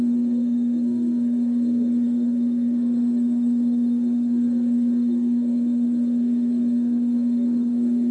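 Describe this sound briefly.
A steady electrical hum: one low, unchanging tone with faint hiss.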